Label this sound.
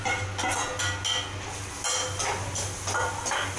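kitchen utensils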